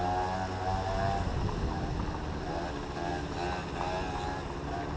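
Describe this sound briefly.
Small Yamaha scooter engines running at low speed in slow traffic. Their pitch wavers up and down as the throttle is eased on and off, over a steady low hum.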